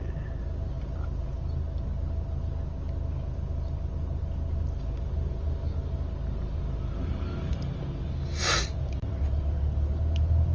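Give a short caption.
Steady low rumble of a car driving, heard from inside the cabin.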